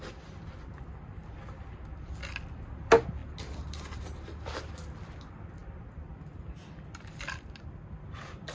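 Gritty bonsai soil mix rustling and crunching as it is scooped from a bag with a plastic scoop, in scattered short clicks, with one sharp knock about three seconds in.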